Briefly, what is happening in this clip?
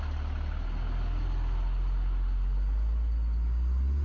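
Truck engine running loud and close as a flatbed dump truck towing a skid steer on a trailer pulls past.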